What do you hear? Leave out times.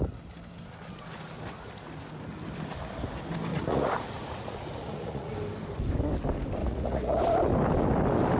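Sea-Doo jet ski engine running with a steady hum.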